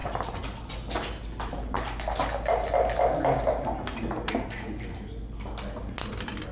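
Backgammon checkers clicking and clacking against the board and each other as a player picks them up and moves them, a run of small knocks with one sharper click about five and a half seconds in.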